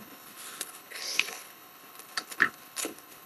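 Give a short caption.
Bananas being peeled by hand and dropped into a plastic Vitamix blender jar.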